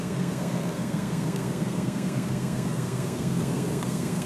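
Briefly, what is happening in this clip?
A steady low machine hum with a faint steady whine above it, unchanging throughout.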